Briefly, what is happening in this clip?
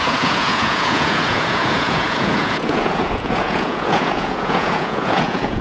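Sled and toboggan runners scraping over an icy road, a steady gritty hiss.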